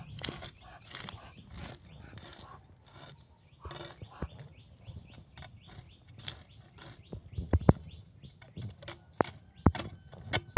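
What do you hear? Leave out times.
Scales being scraped off a large carp on the curved blade of a boti.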